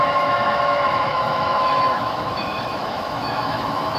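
Model steam locomotive running on the layout track. A held tone sounds for about the first two seconds, then gives way to a steady rushing noise.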